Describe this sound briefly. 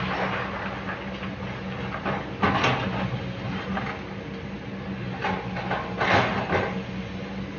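Kobelco hydraulic excavator's diesel engine running steadily while it digs.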